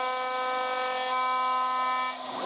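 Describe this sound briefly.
CNC router spindle milling a pocket in aluminium plate with an end mill.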